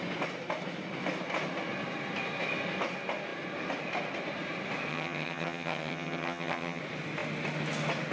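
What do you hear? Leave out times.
Passenger train coaches rolling past at a level crossing, their wheels clacking over the rail joints in a steady rumble.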